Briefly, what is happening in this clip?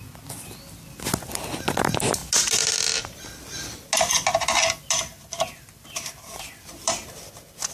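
Screwdriver taking the screws out of a metal amplifier case: scattered metallic clicks and scrapes.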